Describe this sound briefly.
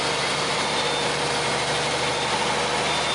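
Diesel engine of a 1995 Mack RD688S tri-axle dump truck idling steadily.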